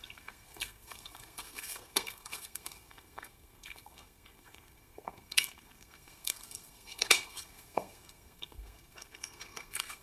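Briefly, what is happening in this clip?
Close-miked eating sounds of a person eating cheese pizza: irregular crunchy bites and wet chewing, with a few much louder bites scattered through.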